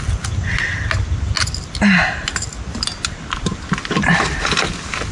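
Scattered small clicks and rustles of hand handling while a flathead catfish is held and unhooked, with a short breathy sound about one and a half seconds in.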